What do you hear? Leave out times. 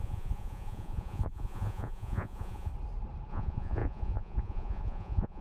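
Wind rushing over an action camera's microphone on a moving road bike.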